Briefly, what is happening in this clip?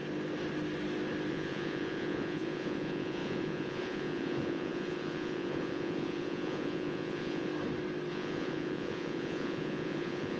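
Motorboat engine running steadily at cruising speed, a constant drone that does not change in pitch, over the rush of water in the wake.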